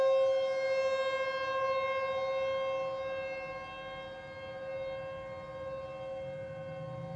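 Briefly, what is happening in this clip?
Outdoor civil-defense warning sirens sounding a steady tone, several pitches heard together.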